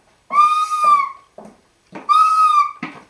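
A child's yellow plastic recorder blown hard: two long high-pitched notes of about a second each, the pitch bending slightly up and then down, with breathy hiss over the tone.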